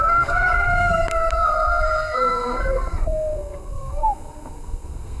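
A rooster crowing once: one long call of about three seconds that holds its pitch, then falls and trails off. Two sharp clicks sound in the middle of the crow, over a low rumble.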